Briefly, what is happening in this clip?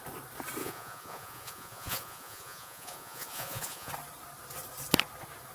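Scattered light taps and bumps from a handheld camera being moved and handled.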